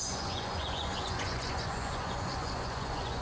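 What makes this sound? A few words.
songbird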